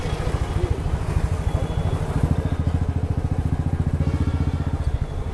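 Motorcycle engine running while riding, a rapid, even low thudding of exhaust pulses over road hiss, the pulses louder for a few seconds in the middle.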